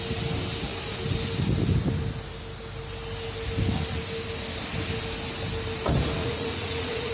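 A steady high-pitched hum with hiss, soft rustling handling noises, and one sharp thump about five and a half seconds in, a car door being shut.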